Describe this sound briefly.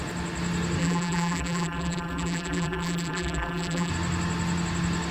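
Steady low hum and room noise from a microphone and sound system during a pause in Quran recitation.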